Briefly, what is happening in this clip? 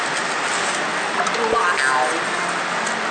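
Voices over restaurant background noise, with paper sleeves and plastic cutlery wrappers being torn open and crinkled, a few short crackles standing out.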